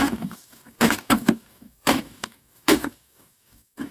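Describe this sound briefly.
Machete blows chopping and splitting green bamboo: an irregular run of sharp knocks, with a few longer cracking, splintering stretches where the culm splits apart.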